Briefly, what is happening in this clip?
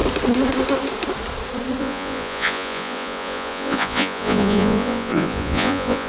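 A mass of honeybees buzzing as they are shaken out of hive boxes, a dense wavering hum.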